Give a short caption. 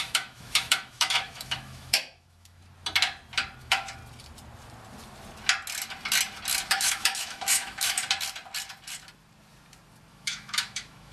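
Hand tools working the bolts that join an exhaust pipe flange to the catalytic converter: runs of quick clicking and sharp metal clinks as the bolts are run in and tightened.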